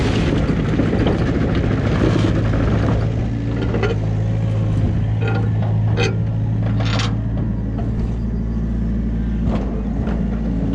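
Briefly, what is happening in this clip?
New Holland Kobelco mini excavator's diesel engine running steadily with a low drone while the machine tracks onto a trailer over aluminium ramps.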